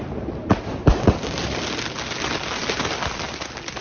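Aerial Diwali firework shells bursting: a sharp bang at the start and three more bangs within the first second and a half, then a dense, steady crackle. The shells burst very low, close to the people who lit them.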